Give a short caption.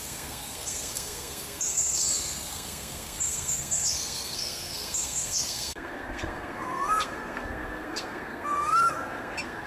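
Birds calling over a steady hiss.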